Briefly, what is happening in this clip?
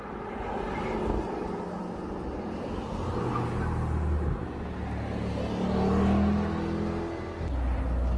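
Several sports cars, one after another, accelerating and passing through tight corners, their engines revving.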